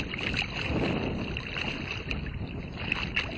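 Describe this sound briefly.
Wind blowing across the microphone over open, rippling water, a steady rushing noise.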